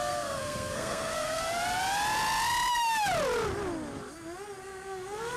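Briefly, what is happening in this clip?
Small multirotor drone's electric motors and propellers whining, heard from the drone's own camera, the pitch rising and falling with throttle.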